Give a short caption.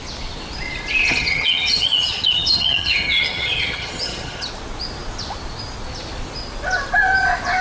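Birds chirping and calling in quick runs of high notes.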